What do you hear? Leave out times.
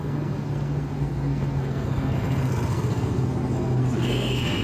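Heavy diesel goods trucks and motorbikes driving past, the engine hum building as a truck approaches. Truck horns sound over the traffic.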